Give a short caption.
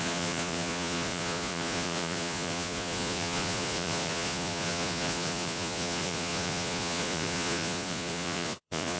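Plastic-flake colour sorting machine running: a loud, steady rushing hiss of flakes pouring through the feeder and chutes, with machine noise beneath.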